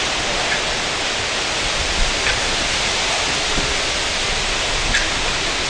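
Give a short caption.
Wind buffeting the microphone: a steady rushing hiss with low rumbling gusts.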